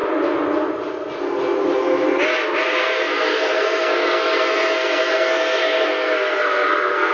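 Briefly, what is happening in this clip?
Nickel Plate Road 2-8-4 Berkshire steam locomotive No. 765 sounding its whistle, several tones at once, in two long blasts.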